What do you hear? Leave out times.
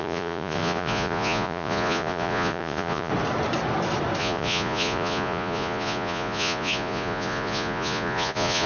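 A small trowel scraping and spreading wet cement mortar, in runs of short, repeated scraping strokes.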